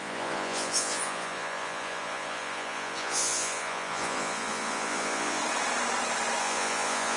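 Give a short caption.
Garbage truck's diesel engine running, with a couple of sharp knocks early on and bursts of air hissing from its air system.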